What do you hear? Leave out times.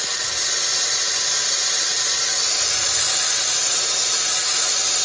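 Skat Blast sandblasting gun firing red garnet grit at 30 PSI inside a blast cabinet: a steady, loud hiss of air and media. The even flow, fed through a new metering valve, is what the owner judges a much better job than his old siphon tube.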